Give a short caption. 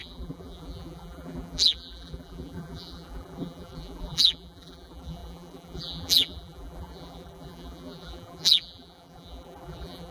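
Fledgling sparrow calling.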